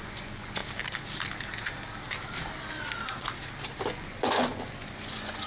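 Small puppy sounds over a steady background hum: scattered light clicks, one short louder noise a little past the middle, and a brief high squeak near the end.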